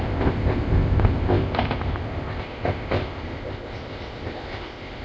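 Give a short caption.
Hankyu 1000 series electric train departing and running past, a loud steady rumble with wheels clacking over the rail joints.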